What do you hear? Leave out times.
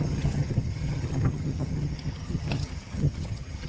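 Mountain bike riding fast down a dirt trail: wind buffeting the microphone over the rumble of the tyres, with a few sharp ticks and rattles from the bike over bumps.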